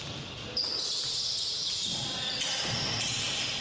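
Basketball being played on a hardwood gym court: the ball bouncing and players moving about, with a sudden rise in level a little under a second in.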